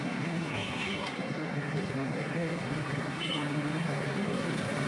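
A motor vehicle engine running on the street, a steady low rumble, with two brief high-pitched tones, one about a second in and another past the middle.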